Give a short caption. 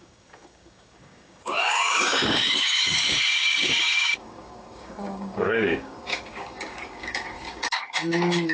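Espresso machine with a built-in grinder running in short spells.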